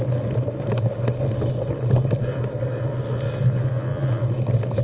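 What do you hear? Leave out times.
Specialized 6Fattie carbon mountain bike on plus-size tyres rolling over rocky dirt singletrack, heard from a camera mounted on the bike: a steady rumble of tyres and wind on the microphone.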